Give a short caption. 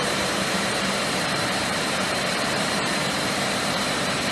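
R744 (CO2) air conditioning of a Volkswagen Group electric car running at maximum cooling: a steady, even whirring rush as the electric compressor sucks the service hose dry and pulls the suction pressure down.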